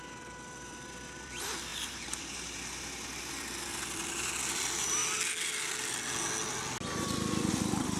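SkyRC Super Rider SR4 RC motorcycle's electric brushless motor and gyro whining, rising and falling as it is driven, over road traffic. Near the end a real motor scooter passes close by, and its engine rumble is the loudest sound.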